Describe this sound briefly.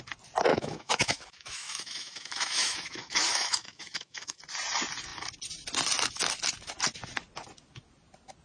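Plastic bags crinkling and dry hamster food rustling as the mix is scooped and packed.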